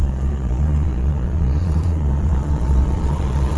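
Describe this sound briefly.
Steady low rumble of road and engine noise heard inside a moving car's cabin.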